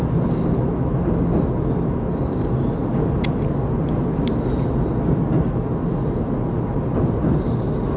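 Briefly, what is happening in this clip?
Passenger train running steadily at speed, heard from on board: a steady low running noise of the carriage on the rails, with a few faint clicks.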